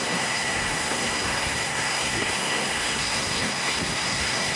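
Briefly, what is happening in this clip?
F/A-18 Hornet-family fighter's jet engines running as the jet taxis: a steady high whine over a loud, continuous rush of exhaust noise.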